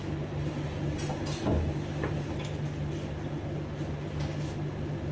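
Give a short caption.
Steady low electrical hum of room tone, broken by a few brief knocks.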